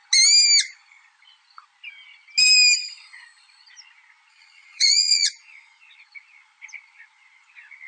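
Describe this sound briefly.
Long-eared owl chicks giving begging calls.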